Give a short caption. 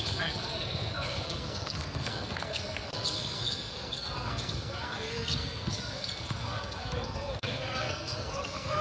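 Live basketball game sounds in a gym hall: a basketball bouncing on the hardwood court amid players' and spectators' voices, with the echo of a large hall.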